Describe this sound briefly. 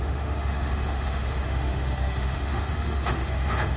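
Diesel engines of a hydraulic excavator and dump trucks running steadily while the excavator loads a truck.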